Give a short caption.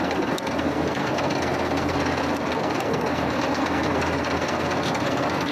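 Borewell drilling rig running steadily and loudly.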